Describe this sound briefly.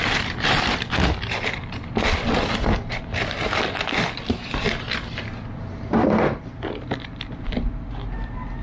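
A cardboard shoe box being opened.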